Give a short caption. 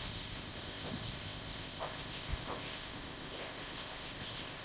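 Steady, high-pitched shrilling of an insect chorus.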